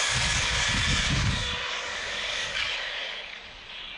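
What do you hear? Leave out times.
Two brushless RC cars, an Arrma Talion and a Traxxas Slash 4x4, launching together at full throttle.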